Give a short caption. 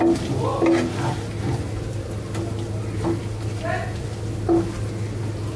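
Beef pieces sizzling as they dry-fry in a nonstick pan without water, stirred with a wooden spatula that scrapes and knocks against the pan.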